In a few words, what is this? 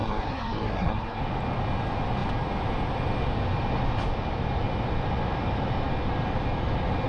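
jet airliner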